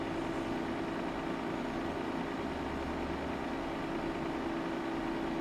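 Cooling fans of bench test equipment running: a steady hum over an even hiss.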